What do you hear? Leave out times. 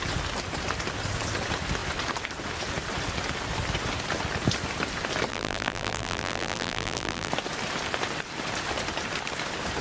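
Steady rain pattering: a dense hiss made of countless small drop-ticks.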